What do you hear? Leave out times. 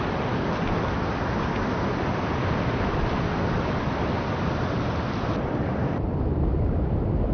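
Fast mountain stream rushing and splashing over boulders close by, a loud, steady roar of water.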